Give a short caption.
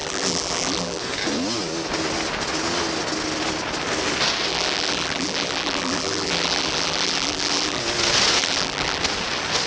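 Racing ATC three-wheeler engine at hard throttle, its pitch climbing and dropping again and again as the rider revs and shifts, heard through heavy rushing noise on the onboard microphone.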